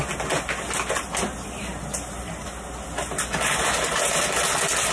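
Scattered light clicks and taps of cooking, with a soft rustle that grows in the second half: a wooden spatula stirring onions in a non-stick frying pan and a plastic bag of penne being handled.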